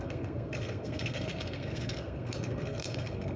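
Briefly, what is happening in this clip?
Small, irregular clicks and taps of 3D-printed plastic parts being handled and pressed together by hand, over a faint steady low hum.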